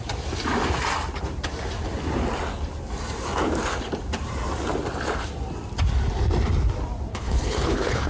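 Squeegee scraper pushed in repeated strokes across a foam-soaked shaggy rug, swishing soapy water and suds off the pile. From about six seconds in, low rumbling bumps join the swishing.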